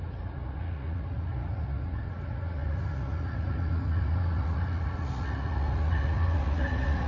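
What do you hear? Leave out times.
MBTA HSP-46 diesel-electric locomotive with its MTU 16V4000 engine and bilevel coaches arriving.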